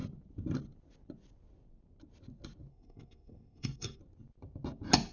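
Steel flap on a bolted hinge being worked open and shut on a piece of rectangular steel tubing: scattered light metal clicks and clanks, the loudest about five seconds in.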